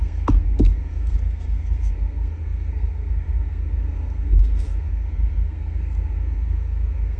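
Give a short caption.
Steady low hum, with a few soft knocks from handling a plastic glue bottle and paper strips on a table.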